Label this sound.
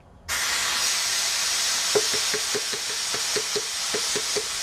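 air hammer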